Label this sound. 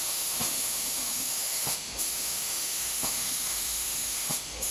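spray gun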